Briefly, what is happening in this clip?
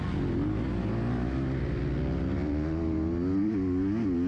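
KTM 250 SX-F's four-stroke single-cylinder engine at race pace, its pitch repeatedly climbing and dropping off as the throttle is opened and closed.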